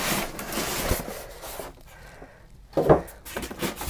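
Polystyrene foam packing scraping and rubbing as the foam top is pulled off a boxed sewing machine, with a short thump about three seconds in.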